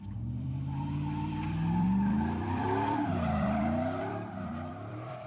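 Pickup truck doing a burnout in circles: the engine revs up and down several times while a rear tire spins and squeals on the pavement, loudest in the middle. Only one tire spins, a peg-leg burnout, because the differential is open and not welded.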